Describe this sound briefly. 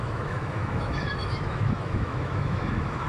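Steady low rumble of a small amusement-park ride train running, heard from a seat on board.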